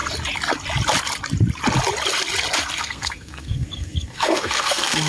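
Water splashing and trickling as a green mesh fish net holding freshly caught fish is dunked and swished back and forth in shallow ditch water, in irregular bursts.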